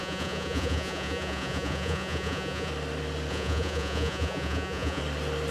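A steady low hum with a faint hiss, and a faint higher tone that comes and goes a few times.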